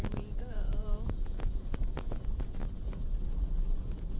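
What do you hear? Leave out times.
Automatic car wash heard from inside the car's cabin: a steady low rumble of the wash machinery, with water and foam spraying over the body and frequent sharp knocks against the car.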